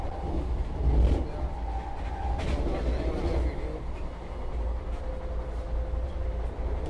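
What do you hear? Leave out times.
Vande Bharat Express electric trainset running on the line, heard from inside the driver's cab: a loud steady low rumble with a faint steady hum. A few sharp clicks from the wheels on the track break through now and then.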